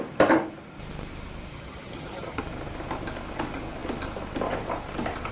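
Small wooden automaton's cam mechanism worked by hand, its loo door opening on the seated figure: a sharp knock under half a second in, then light irregular clicking and scraping.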